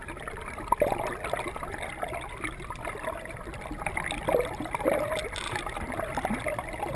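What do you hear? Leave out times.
Pool water heard underwater.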